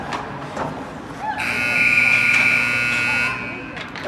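Ice hockey rink's scoreboard buzzer sounding one steady blast of about two seconds, starting about one and a half seconds in, signalling the end of the first period. Voices and skate and stick clatter around it.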